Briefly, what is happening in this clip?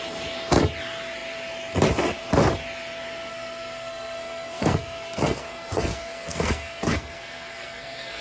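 Vacuum cleaner running with a steady whine while sucking up small hard debris, which clatters and crunches through it in frequent, irregular sharp rattles.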